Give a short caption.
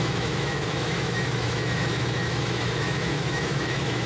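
Steady machine drone inside a mobile grooming van, a low hum with a thin, constant high whine over it, unchanging throughout.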